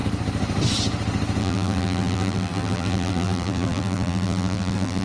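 Yamaha Serow 225's air-cooled single-cylinder four-stroke engine idling steadily, heard close at the exhaust, with its holed muffler repaired and running quiet. A short hiss comes about a second in.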